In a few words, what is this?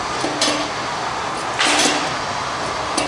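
wrench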